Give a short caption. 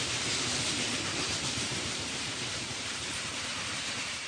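A long freight train of container wagons passing close by at speed.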